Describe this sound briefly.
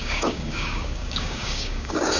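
Close-up eating sounds of a person chewing and slurping soft instant noodles, with short clicks of a metal fork against the plate and a few louder slurps.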